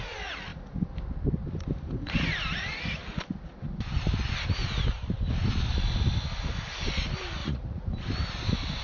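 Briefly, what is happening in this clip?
Cordless drill turning an auger bit to bore a hole in the ground.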